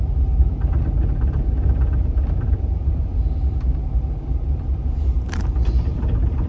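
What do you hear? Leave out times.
Towboat's diesel engines running steadily under way, pushing a tow of barges: a constant deep drone with a steady hum over it.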